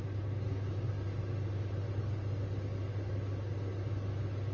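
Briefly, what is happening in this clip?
Steady low mechanical hum, unchanging throughout.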